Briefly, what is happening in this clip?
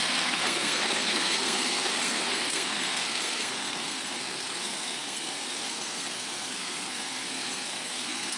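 Rain falling steadily in a thunderstorm, a continuous hiss that swells a few times, with a few light ticks of drops.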